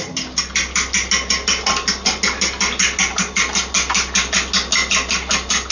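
A fork beating egg in a bowl, clicking against the bowl in a fast, even rhythm of about six strokes a second.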